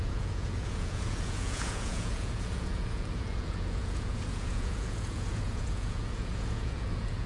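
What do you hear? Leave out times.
Steady low rumble of a small boat under way, its engine running with water rushing along its hull and wind noise on the microphone; now and then a brief splash of spray.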